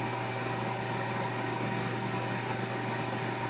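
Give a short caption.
Steady low machine hum with a fainter higher tone above it, unchanging, with no other events.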